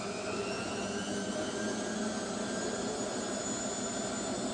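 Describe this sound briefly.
Hotpoint 9530 washing machine running in its spin: a steady machine hum.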